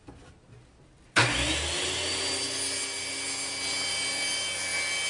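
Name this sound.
circular saw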